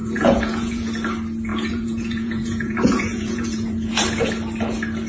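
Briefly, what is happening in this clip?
Electric pet water fountain running: a steady low pump hum with water trickling, and a few light taps and knocks.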